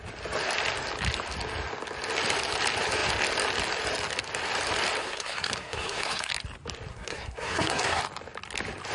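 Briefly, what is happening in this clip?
Walk-behind push seeder being pushed along a row of tilled, stony soil: a steady gritty crunching and rattling of its wheels and frame over the dirt and rocks, with a couple of brief lulls.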